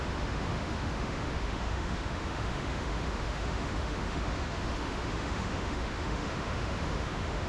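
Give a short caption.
Steady rush of water from a waterfall, an even noise without pauses.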